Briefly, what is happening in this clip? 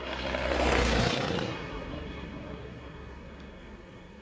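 An engine passing by.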